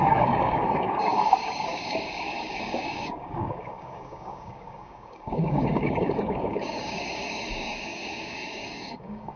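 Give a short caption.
Scuba diver breathing through a regulator underwater.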